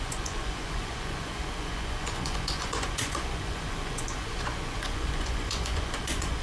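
Computer keyboard keystrokes and mouse clicks: scattered sharp taps in a few short bunches, over a low steady hum.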